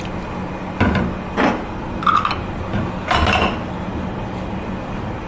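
Water pouring into an aluminium pressure cooker stops at the start. Then come a few light knocks and clinks of kitchenware, one with a short ring, the loudest about three seconds in, over a faint steady hum.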